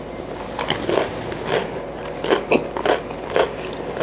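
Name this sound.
chewing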